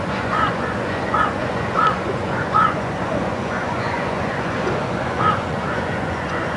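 A crow cawing repeatedly, with about five short harsh caws, four in quick succession and one more about five seconds in, over a steady background hum.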